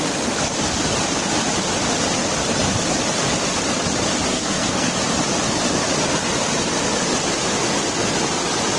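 Small waterfall pouring onto rocks: a steady, unbroken rush of falling water.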